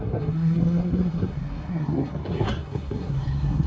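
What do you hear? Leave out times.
Alexander Dennis Enviro200 single-decker bus's diesel engine idling at the stop, a steady low hum heard from inside by the front doors.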